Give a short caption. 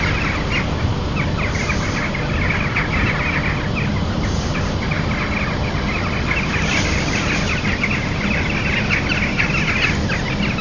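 A large flock of jackdaws calling together as they gather for their evening roost: a dense chatter of many short, overlapping calls.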